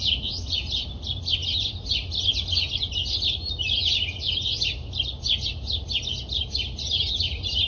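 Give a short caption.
A dense dawn chorus of many birds chirping and twittering all at once, a continuous loud chatter with no gaps. A low steady rumble runs underneath.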